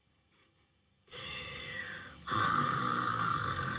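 After about a second of near silence, a woman draws an audible breath in, then lets out a long, louder sigh.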